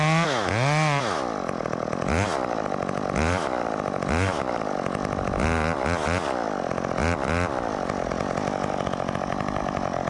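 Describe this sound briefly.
Two-stroke top-handle chainsaw cutting oak limbs, revving up in short bursts and falling back to idle between them.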